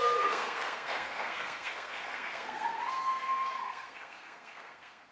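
Concert audience applauding at the end of a solo clarinet piece, with two long high calls from the crowd over the clapping, one at the start and one about two and a half seconds in. The applause dies away near the end.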